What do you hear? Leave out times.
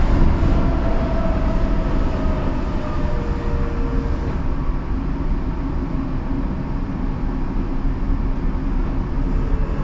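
Tokyo Metro 7000 series train running, heard on board: a steady rumble of wheels on rail under the whine of its Mitsubishi two-level IGBT VVVF inverter and 160 kW traction motors. The faint whine tones glide slowly downward, as the train slows on its approach to the terminus.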